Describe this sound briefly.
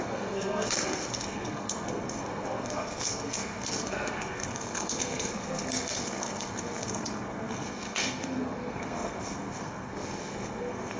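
Soft crinkling and rustling of a trading-card structure deck's plastic shrink-wrap and cardboard box as it is opened, with scattered small clicks and a few sharper ticks.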